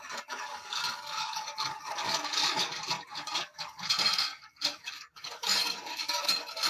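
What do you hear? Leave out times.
Hand-pushed poultry litter raking machine scraping as it is dragged through the shed floor's litter, in stretches.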